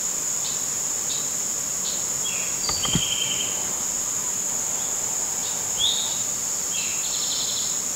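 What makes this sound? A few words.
insects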